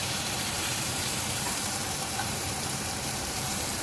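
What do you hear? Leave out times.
Threadfin fillets frying in a nonstick pan, a steady sizzle with a few faint crackles.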